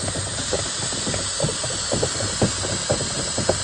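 Aerosol can of Flex Seal liquid rubber spraying in a steady hiss onto a spinning plastic toy wheel, beginning abruptly, with a faint irregular crackle underneath.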